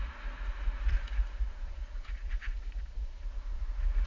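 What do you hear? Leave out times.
Mountain bike riding fast down a dirt singletrack: tyres crunching over loose dirt and gravel, with the bike rattling sharply over bumps now and then, all under a heavy rumble of wind buffeting the microphone.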